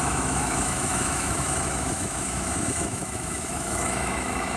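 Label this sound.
boat engine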